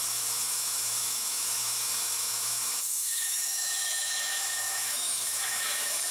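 Narrow belt grinder running steadily. About two and a half seconds in, a carbon-steel chef's knife blade is pressed to the belt and grinds against it, throwing sparks.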